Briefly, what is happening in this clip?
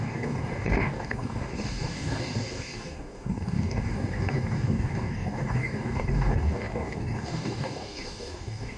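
Underwater sound of a scuba diver breathing through the regulator.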